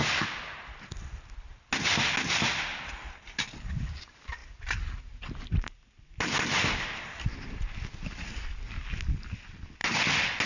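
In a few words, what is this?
rifle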